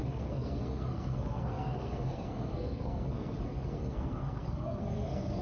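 Steady outdoor background noise, a low hum with faint, short calls in the distance scattered through it.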